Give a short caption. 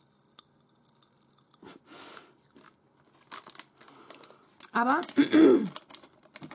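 Strawberry popping candy crackling in a mouth.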